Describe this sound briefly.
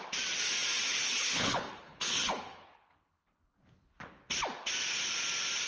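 Pneumatic drill drilling holes through a template into 16-gauge sheet steel.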